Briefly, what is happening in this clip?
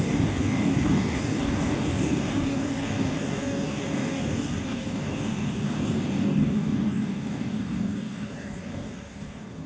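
Cessna 525B Citation CJ3 business jet taxiing, its twin turbofan engines running at low power with a whine of several high tones that slowly shift in pitch over a steady low noise.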